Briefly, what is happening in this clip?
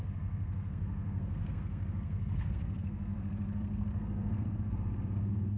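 1976 Chevrolet Camaro's cammed engine heard from inside the cabin while driving: a low purr that rises and falls with the throttle.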